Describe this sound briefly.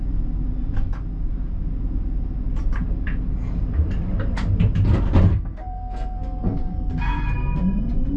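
Siemens Combino tram running on street track: a low rolling rumble with scattered clicks and knocks from the wheels.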